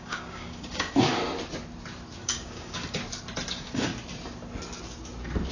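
Scattered clicks, light knocks and rustling as a plastic recessed canister light and its wiring are handled and pushed up into a hole in the ceiling. A firmer knock comes about a second in, and sharp ticks come twice later.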